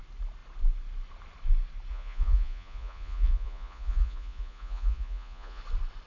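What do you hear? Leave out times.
Shallow sea water washing at the shore.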